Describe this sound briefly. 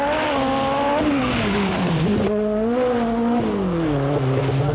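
Group B rally car engines at full throttle on gravel stages. The engine pitch climbs and falls again and again through gear changes and lifts, and the sound changes abruptly a few times as one pass gives way to the next.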